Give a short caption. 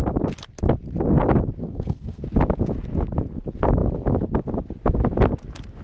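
Wind buffeting the microphone in irregular gusts, mixed with the rustle of clothing rubbing over it.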